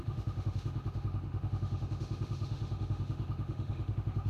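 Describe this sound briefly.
An engine running steadily at idle close by: a low, fast, even throb that holds the same pitch and level throughout.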